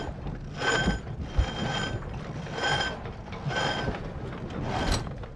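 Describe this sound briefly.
A sailboat winch on a 1978 Catalina 27 being cranked with a winch handle to haul a line in tight.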